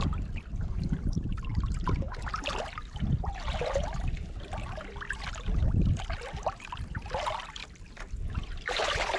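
Sea water sloshing and splashing at the side of a kayak as a thornback ray is held in the water by hand and released, with a louder splash about eight and a half seconds in. A low uneven rumble of wind buffeting the microphone runs underneath.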